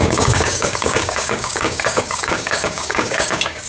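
Petoi Bittle X robot dog's leg servos buzzing, with a dense run of rapid clicks and taps from its plastic legs on the tabletop as it gets up from a crouch. Starts suddenly and dies away near the end.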